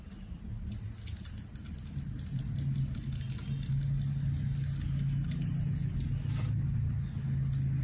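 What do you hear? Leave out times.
Copic alcohol marker nib working over paper in quick short strokes: a faint, rapid scratching and tapping.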